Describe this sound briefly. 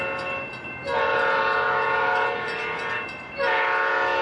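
Locomotive air horn of an approaching train sounding a long series of blasts.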